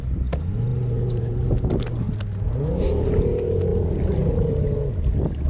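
Strong wind buffeting the microphone, with an engine running nearby whose pitch rises about two seconds in and falls again near the end.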